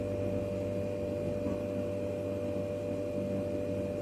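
A faint, steady hum made of a few constant tones.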